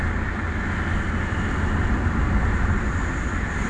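Steady cabin noise of a moving car: a low engine and road rumble with tyre hiss, even throughout.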